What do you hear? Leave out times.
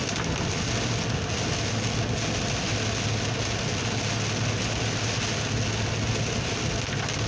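Heavy rain drumming on a car's roof and windshield, heard from inside the cabin over the car's steady low drone.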